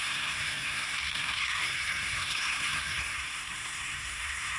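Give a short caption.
Small geared electric motors of a radio-controlled model gantry crane whirring faintly as it carries its load.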